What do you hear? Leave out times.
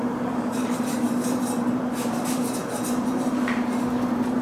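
A large kitchen knife scraping and slicing through crocodile meat along the carcass, in several bouts of quick fine ticks with short pauses between. A steady low hum lies under it.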